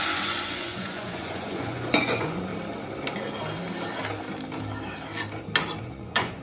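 Hot water poured into a pot of rice and peas frying in oil, hissing and sizzling as it hits the hot pan, the hiss slowly dying down. A spatula then stirs the pot, with a sharp clink about one and a half seconds in and a couple of knocks against the pot near the end.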